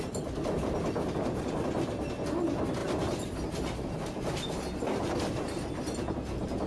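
A house shaking in an earthquake: a steady rumble with windows and loose household objects rattling and clattering irregularly.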